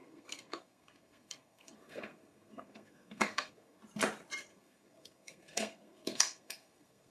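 Irregular light metallic clicks and taps of a short 3 mm hex key working the screws that hold a Mac Pro's CPU heatsink, about a dozen in all, with a few louder ones in the second half.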